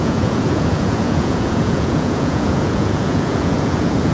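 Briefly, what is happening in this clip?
Creek water rushing over rocks: a steady, loud, even rush of water.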